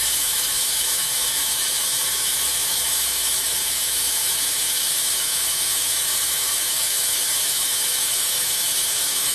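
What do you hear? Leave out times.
Horizontal band sawmill running, its blade cutting lengthwise through a log: a steady loud hiss over a low hum from the drive.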